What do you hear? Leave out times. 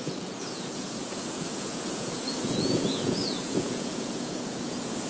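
Wind blowing through a field of ripe, dry wheat.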